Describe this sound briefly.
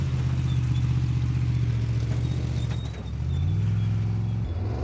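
Off-road racing buggy's engine revving hard, its pitch climbing and dropping again and again as the throttle is worked.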